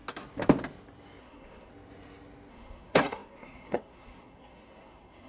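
Tools and a steel door hinge being handled on a workbench and vise: a few sharp knocks and clanks, two under half a second in and the loudest about two and a half seconds in, over a faint steady hum.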